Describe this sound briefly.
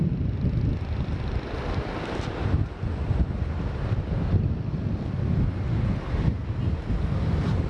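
Wind buffeting the microphone in uneven gusts, over the noise of road traffic passing by.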